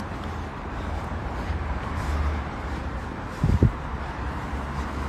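Street ambience through a phone's microphone: a steady hiss of road traffic with a low wind rumble on the microphone. Two brief low thumps come close together about three and a half seconds in.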